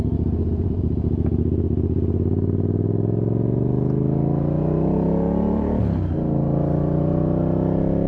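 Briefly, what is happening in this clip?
Motorcycle engine accelerating on the road.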